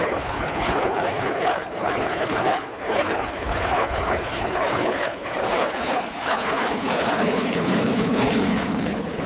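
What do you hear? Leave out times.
Mitsubishi F-15J Eagle's twin turbofan jet engines, loud and continuous as the fighter maneuvers overhead.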